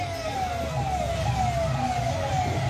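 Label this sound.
siren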